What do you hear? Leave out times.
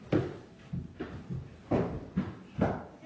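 Pillow fight.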